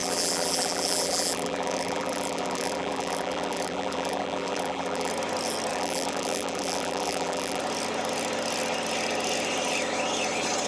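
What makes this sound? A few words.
fishing reel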